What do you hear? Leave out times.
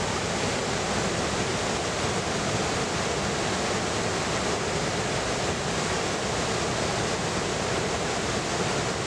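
Waterfall and rocky cascades: water pouring and splashing over rocks in a steady, unbroken rush.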